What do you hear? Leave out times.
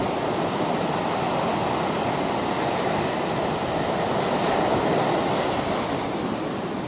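Pacific Ocean surf breaking on a sandy beach.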